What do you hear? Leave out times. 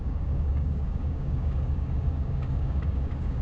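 A vehicle's engine and running noise with a heavy, steady low rumble.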